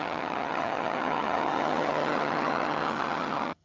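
Street traffic on a wet road: a steady hiss of cars and their tyres driving past close by. It cuts off suddenly near the end.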